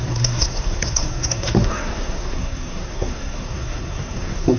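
Small, light clicks and two soft knocks, one about two seconds in and one near the end, as fishing gear is handled in a kayak.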